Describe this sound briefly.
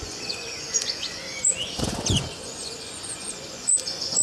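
Small birds chirping and trilling, many short calls overlapping throughout, with occasional sharp clicks standing out above them.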